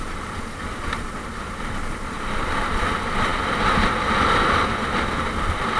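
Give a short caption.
Mountain bike rolling along a paved path.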